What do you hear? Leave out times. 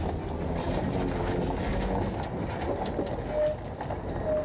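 Loaded Volvo FH16 logging truck rolling slowly downhill on a gravel mountain track, heard close to the trailer's rear wheels: a steady rumble of tyres on gravel and a rattling chassis, with short squeals now and then.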